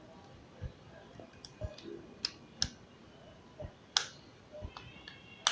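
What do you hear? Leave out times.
Sharp, irregular plastic clicks and snaps as a Transformers Titans Return Alpha Trion action figure is handled and its parts clicked into jet mode.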